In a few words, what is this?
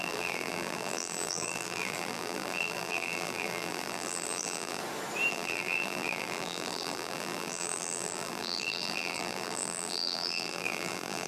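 bird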